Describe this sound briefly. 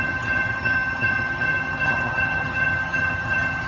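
Union Pacific diesel freight locomotive approaching, its engine rumble growing louder.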